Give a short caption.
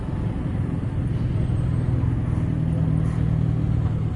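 Construction-site machinery.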